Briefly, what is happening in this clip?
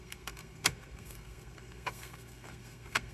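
A plastic Blu-ray case being handled: a string of separate sharp plastic clicks and snaps as its hinged disc tray is turned and the case is shut.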